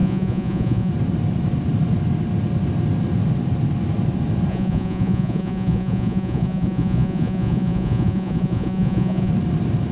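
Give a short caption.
Jet airliner cabin noise in flight: engines and airflow heard from inside the cabin, a steady dense rumble with a faint steady whine above it.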